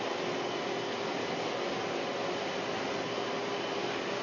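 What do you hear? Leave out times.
Haas VF-2TR CNC vertical machining center running a job.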